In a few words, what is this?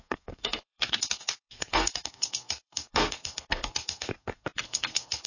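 LEGO bricks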